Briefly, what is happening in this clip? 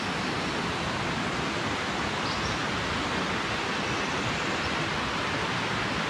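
Steady rush of flowing water from a mountain creek, an even noise with no change in level.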